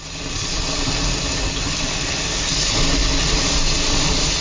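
Bacon sizzling on a portable gas grill's grate, a steady hiss that fades in at the start and grows a little louder about halfway through as the grease flares up.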